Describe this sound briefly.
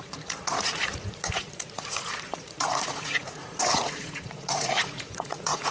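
A hand squishing and turning marinated raw chicken pieces in a metal pan.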